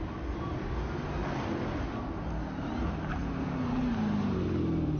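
Dodge Hellcat's supercharged 6.2-litre V8 at full throttle during a hard launch. The loud engine note falls in pitch over the last couple of seconds.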